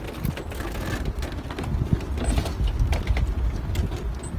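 Footsteps and light taps on a wooden dock, over a steady low rumble of wind on the microphone.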